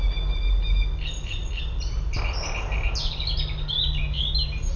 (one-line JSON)
{"title": "aleja Spacerowa, Siemianowice Śląskie - birds, kids, shots", "date": "2019-05-21 11:35:00", "description": "aleja Spacerowa, Siemianowice, playground at the leisure and nature park, kids playing, birds (robin, great read warbler) singing, heavy shooting from the nearby range.\n(Sony PCM D50, DPA4060)", "latitude": "50.32", "longitude": "19.03", "altitude": "276", "timezone": "GMT+1"}